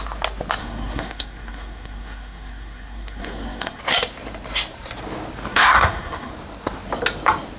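Handling noise of a smartphone being taken out of a VR headset: scattered light plastic clicks and rustles, with louder rustling scrapes about four and six seconds in and again near the end.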